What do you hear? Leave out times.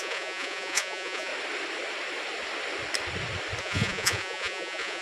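River water flowing steadily over a stony bed.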